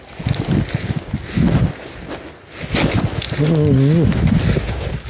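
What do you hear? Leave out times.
Footsteps and rustling through tall dry grass.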